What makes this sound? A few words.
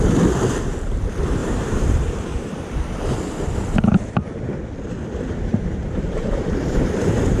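ocean waves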